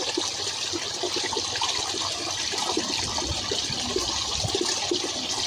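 Water trickling and gurgling in a small paddy-field ditch: a steady murmur with many small scattered gurgles.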